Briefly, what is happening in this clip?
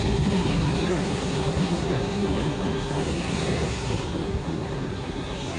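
Road traffic passing close by.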